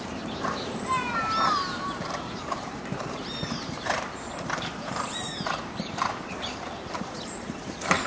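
Hoofbeats of a show-jumping horse cantering on a sand arena, heard as scattered dull knocks, with a few short high-pitched calls over them.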